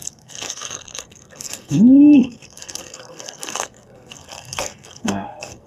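Crinkling and tearing of packaging as a wrapped charging cable from a trimmer kit is unwrapped by hand, with scattered small clicks. A short hummed vocal sound, rising then falling, about one and a half seconds in.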